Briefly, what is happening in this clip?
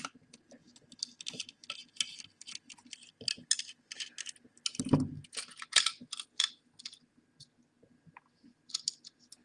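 Small metal clicks, ticks and scrapes of a screwdriver and fingers working the screws and internal parts of a laptop hard drive, in irregular clusters.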